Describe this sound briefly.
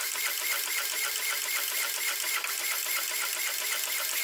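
Converted Epson inkjet DTF printer printing onto film, its print-head carriage shuttling back and forth in a fast, even mechanical chatter, played fast-forwarded.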